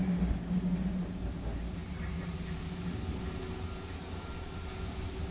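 Alstom Citadis Spirit light rail train running at speed, heard from inside the car: a steady rumble of wheels on track with a low hum that fades about three seconds in, and a faint whine in the second half.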